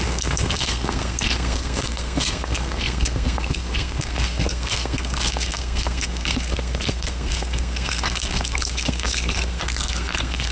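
A person biting into and chewing a firm Nature Valley Sweet and Salty peanut butter granola bar, close to a headset microphone. Many small crunches come irregularly throughout the chewing.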